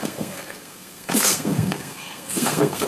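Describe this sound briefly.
A Bichon Frise making short breathy nose sounds right at the microphone: four or five quick bursts.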